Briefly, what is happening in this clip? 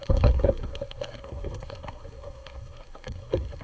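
Muffled underwater sound from an action camera in a waterproof housing: water rushing and rumbling against the housing under a steady hum, with many scattered clicks and knocks.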